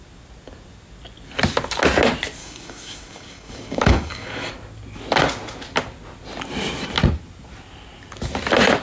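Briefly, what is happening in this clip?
Handling noise from a phone recording itself: a string of irregular knocks and taps, with light rubbing, as the phone is touched and adjusted.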